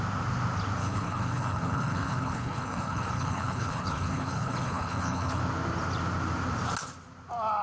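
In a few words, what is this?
softball bat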